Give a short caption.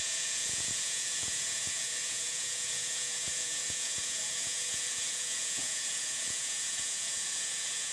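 Large sawmill band saw cutting along a teak slab: a steady, loud, high-pitched hiss.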